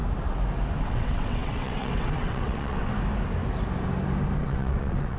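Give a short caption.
Steady wind rumble on the microphone and rolling noise from a moving bicycle, a fluttering low roar with no distinct events.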